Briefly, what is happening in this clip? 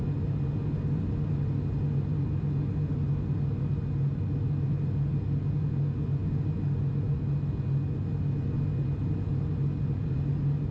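Cabin noise of an ATR 72-600 turboprop in descent, heard at a window seat beside the propeller: a loud, steady low propeller drone with airflow hiss.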